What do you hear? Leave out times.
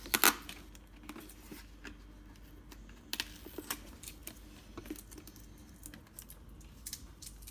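Hard plastic Catboy toy case being handled: scattered clicks and taps of fingers and plastic, a few at a time, with faint rustling.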